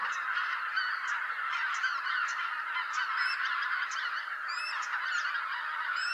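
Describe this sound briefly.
A large flock of greater white-fronted geese calling as they come in to roost.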